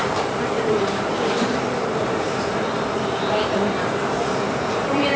Using my Olympus LS-10 I captured the sounds from inside this small restaurant. I was on holiday and ended up eating here often because of their amazing Burrito's. Also the owners were very happy and friendly which made the place feel homely.
18 December, 14:00